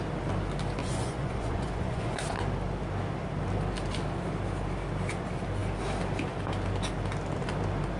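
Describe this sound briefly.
Small clicks and taps of hands handling a paintbrush and a small paint container.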